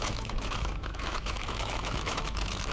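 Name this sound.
plastic packaging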